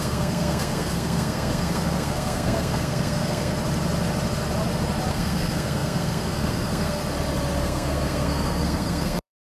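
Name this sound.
vehicle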